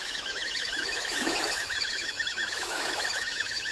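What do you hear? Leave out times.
Small waves lapping and trickling at the water's edge.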